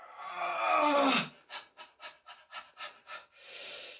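A man lifting weights groans with effort, loud and falling in pitch, as he holds a barbell curl. This is followed by quick panting, about four short breaths a second, and then a longer hissing exhale near the end as he lowers the bar.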